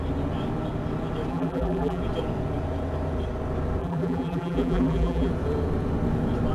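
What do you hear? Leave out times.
Mercedes-Benz Citaro city bus engine running steadily.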